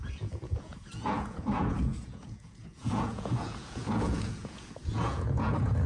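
Sheep bleating several times in short separate calls.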